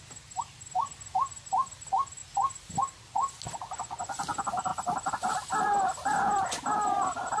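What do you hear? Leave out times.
Recorded rail call played as a bird-trap lure through a small portable speaker.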